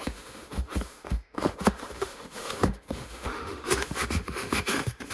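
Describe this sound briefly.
Cardboard packaging being handled by hand.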